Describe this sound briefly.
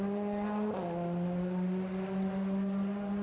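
WTCR touring cars' 2.0-litre turbocharged four-cylinder engines under hard acceleration.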